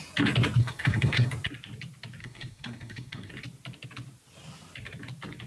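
Computer keyboard typing, numbers being keyed into a spreadsheet. A quick flurry of louder keystrokes comes in the first second or so, then lighter clicks follow at an even pace.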